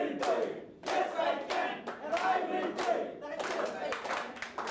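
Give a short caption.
A group of people shouting a chant in unison several times.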